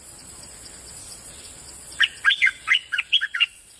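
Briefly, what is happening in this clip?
Stripe-throated bulbul singing.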